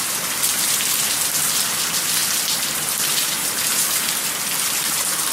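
Rain-sound ambience: soft, steady rain falling, an even patter with faint scattered drop ticks.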